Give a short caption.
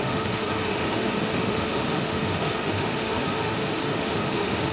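Steady, dense crackling static noise with a few faint steady tones underneath, like a sound-design bed of TV or film static.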